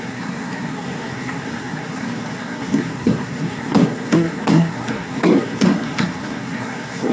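Steady hum of aquarium equipment and moving water. In the middle comes a run of about eight sharp knocks, the loudest sounds here.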